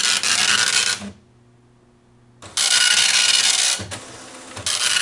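Citizen 120D+ 9-pin dot matrix printer printing lines of text: the print head rasps across the paper in bursts of a little over a second, three in all. Between the bursts come pauses with only a faint steady hum, the longest after the first pass.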